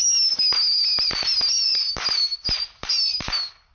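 A fuse-linked string of small firecrackers going off: a high, wavering whistle runs for about three and a half seconds, broken by about ten sharp bangs, with one last bang near the end.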